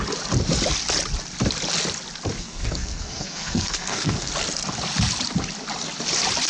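Kayak paddle strokes splashing in the water, a splash every second or two, with wind buffeting the microphone.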